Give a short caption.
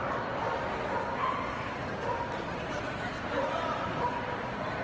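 Dogs barking and yipping here and there over a steady murmur of indistinct crowd chatter in a large indoor show hall.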